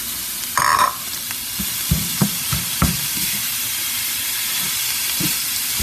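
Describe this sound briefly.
Grated cauliflower and onions sizzling in butter in a cast-iron skillet while a wooden spatula stirs and turns them, knocking and scraping against the pan now and then.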